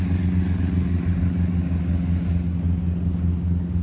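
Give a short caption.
Longtail boat engine running steadily with a low, pulsing rumble.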